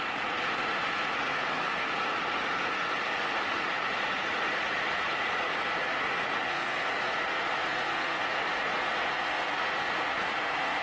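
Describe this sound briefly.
Milwaukee 2962-20 half-inch mid-torque impact wrench hammering steadily as it drives an 8-inch by 5/16-inch lag screw into a log under heavy load.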